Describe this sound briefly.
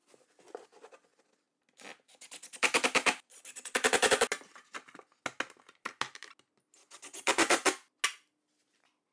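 A series of handwork sounds on drywall: scattered knocks and clicks.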